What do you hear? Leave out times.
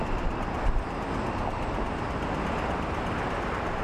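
Steady road traffic noise with vehicle engines running.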